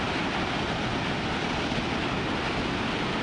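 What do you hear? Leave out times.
Heavy storm surf breaking close by and washing up the beach at high tide, a continuous loud wash of water, with wind buffeting the microphone.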